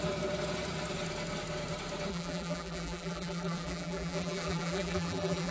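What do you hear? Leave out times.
A handheld power tool running steadily as it cuts through a thin plywood cabinet panel.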